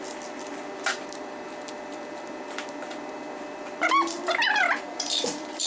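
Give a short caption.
Small clicks and taps of parts being handled on an engine's cylinder head.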